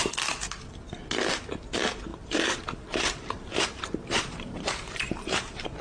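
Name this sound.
chewing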